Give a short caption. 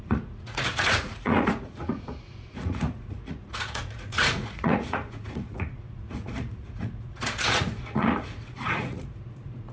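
A tarot deck being shuffled and handled on a cloth-covered table.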